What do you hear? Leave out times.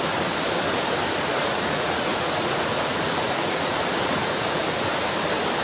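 Waterfall rushing.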